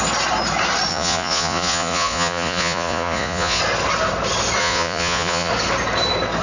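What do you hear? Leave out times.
Tracked excavator's diesel engine running under load while its bucket presses down on the roof of an old junk car, with scattered cracks and crunches of bending sheet metal and breaking glass.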